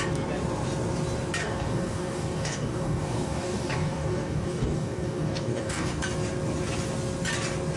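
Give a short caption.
Hokkien mee noodles stir-frying in a large wok: a metal ladle scrapes and clinks against the wok with scattered sharp clicks, over steady sizzling and a constant background hum.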